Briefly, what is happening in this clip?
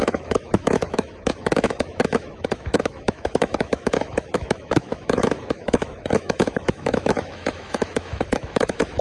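Aerial fireworks display.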